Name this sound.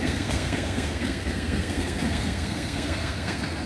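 freight train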